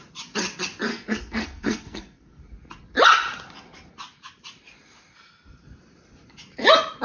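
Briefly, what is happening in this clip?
Yorkie puppy barking in short, sharp, high-pitched barks.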